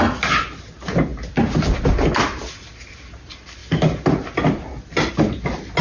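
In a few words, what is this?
plastic parts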